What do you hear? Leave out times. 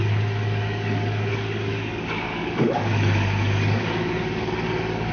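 Engine-driven hydraulic power unit of a concrete pile-press rig running steadily.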